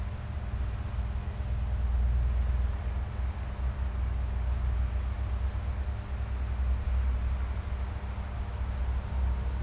Srem, near hospital - transformer chamber among bushes
recorder near a transformer chamber. i like the blend between the straight forward, symmetric buzz of the transformer and the eclectic, unidirectional chirp of nature and hissing wind
Gmina Śrem, Poland, 12 August 2012